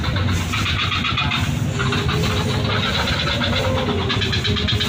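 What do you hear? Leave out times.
Frogs calling.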